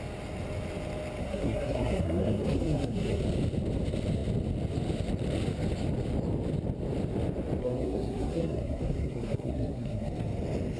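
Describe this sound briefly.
Steady low rumble of wind and skis on a GoPro's microphone while skiing down through the spray of snowmaking guns.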